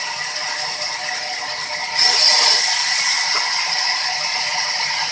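Large sawmill band saw running with a steady whine; about two seconds in, the blade bites into a log and a louder hissing rasp of cutting joins in and carries on.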